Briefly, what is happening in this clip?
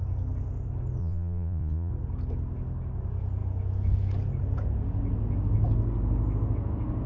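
Steady low drone of a boat motor.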